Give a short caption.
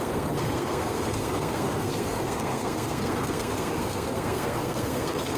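Steady rain falling on the forest, heard from under a trail shelter's roof.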